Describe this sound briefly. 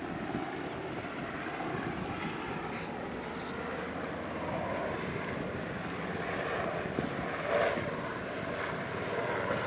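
HM Coastguard search-and-rescue helicopter flying over.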